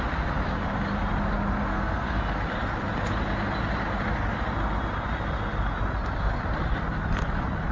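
Steady background rumble of road traffic, with a few faint clicks.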